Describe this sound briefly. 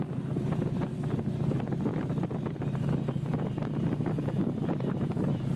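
Harley-Davidson CVO touring motorcycle's V-twin engine running steadily at road speed, heard from the saddle.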